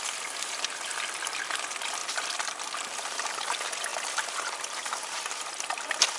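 Water pouring steadily from the spigot of a plastic 5-gallon water jug into a solar camp shower bag. The jug has been pierced to vent, so the water flows freely. A single sharp click comes near the end.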